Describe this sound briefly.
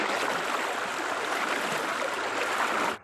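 Fast-flowing muddy river rushing, a steady loud hiss of moving water.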